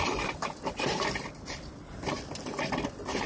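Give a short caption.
Lit charcoal briquettes clinking and scraping against each other and the metal charcoal bowl of a bullet smoker as they are poked and spread with a wooden stick. Irregular small clicks and rattles.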